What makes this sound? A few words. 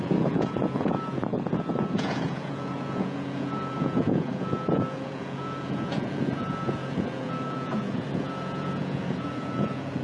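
excavator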